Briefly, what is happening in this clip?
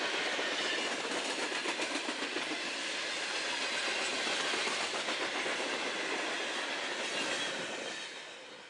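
Freight train of open-top coal hopper cars rolling past, steel wheels on the rails, loud and steady.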